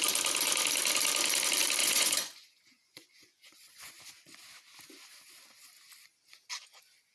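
Sewing machine running a seam at a fast, even stitch rhythm, stopping abruptly about two and a half seconds in. Then faint fabric handling and a single click near the end.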